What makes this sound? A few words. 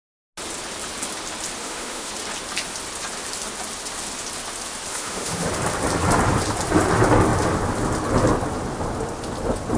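thunderstorm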